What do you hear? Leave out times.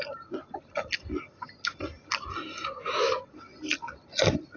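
Close-up chewing and crunching of fuchka (panipuri), the crisp hollow fried puri shells cracking in the mouth as sharp irregular clicks and crackles.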